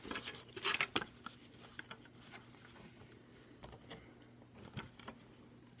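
Styrofoam bowl and plastic fork being handled and slid on a table: a cluster of sharp scrapes and clicks about half a second in, then scattered light taps and rustles.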